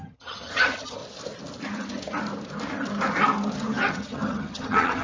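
Puppies yipping and whining in short, high calls, one every half second to a second.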